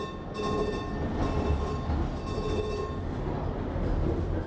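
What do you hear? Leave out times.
A 1948 St. Louis PCC streetcar running, heard from inside the car: a steady rumble with wheels clattering on the rails.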